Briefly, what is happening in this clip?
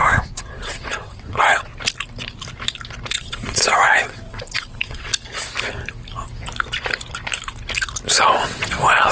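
Gum being chewed close to a microphone: a run of wet smacking and clicking mouth sounds, with a few louder smacks spread through.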